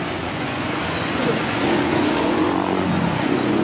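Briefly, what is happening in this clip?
Road traffic going by.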